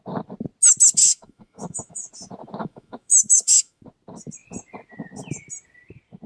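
Eurasian blue tit calling: short bursts of three or four thin, very high notes, loudest about half a second in and again about three seconds in, with fainter bursts later. Soft low ticking and rustling run underneath.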